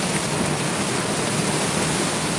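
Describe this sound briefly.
Heavy cyclone rain falling steadily on a paved yard, a constant even hiss with a few faint drop ticks.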